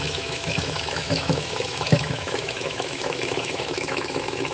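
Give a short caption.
Tap water running into a plastic bowl of rice in a stainless steel sink as the rice is rinsed, a steady splashing stream.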